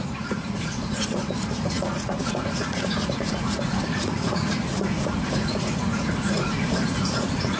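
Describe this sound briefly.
Phillips screwdriver turning screws out of a car side mirror's plastic housing: small light ticks and scrapes as the screws turn, with three sharp plastic clicks, over a steady low hum.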